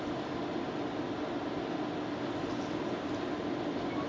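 Steady room tone of a large hall: an even hiss with a faint low hum, perhaps from the ventilation and sound system.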